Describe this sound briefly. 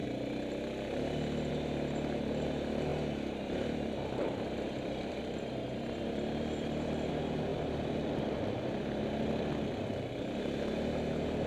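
Kymco MXU 500 quad's single-cylinder four-stroke engine running under way over a rough dirt track, its pitch rising and falling again and again as the throttle is worked.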